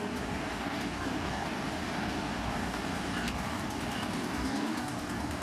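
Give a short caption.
Claas Lexion 460 combine harvester running steadily while cutting and threshing wheat, its engine and machinery making a loud, continuous noise.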